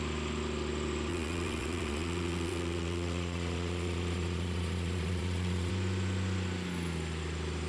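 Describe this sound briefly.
Converted school bus's diesel engine pulling the bus slowly across soft dirt.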